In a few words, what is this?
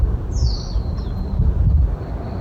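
bird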